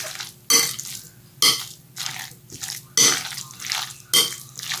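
A spoon stirring chicken salad in a glass mixing bowl: four sharp clinks against the glass, spaced about a second apart, with soft scraping between them.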